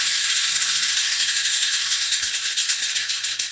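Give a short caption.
Two mountain-bike rear hubs freewheeling together, a Hope Pro 4 (4 pawls, 44 engagement points) and an Industry Nine 101 (6 pawls, 90 engagement points). It starts suddenly as a loud, dense, high-pitched freehub buzz.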